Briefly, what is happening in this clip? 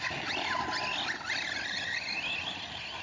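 Large-scale RC off-road trucks' motors whining, rising and falling in pitch again and again as they accelerate and slow round the track.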